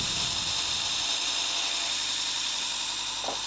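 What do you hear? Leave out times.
Robert Sorby ProEdge belt sharpener running steadily with a buffing mop fitted.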